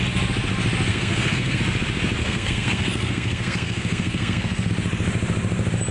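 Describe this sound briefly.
Many motor scooter engines running in a jammed road, a steady low drone, with a crowd's voices mixed in.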